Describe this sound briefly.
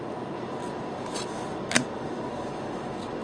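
Trading cards from a booster pack being flipped through by hand, one card slid off the front of the stack to the back at a time.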